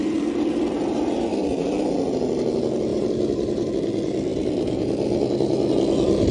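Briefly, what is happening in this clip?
Brushless motor and gear drivetrain of a Traxxas TRX-4 Tactical Unit RC truck running on sand, its pitch rising and falling with the throttle.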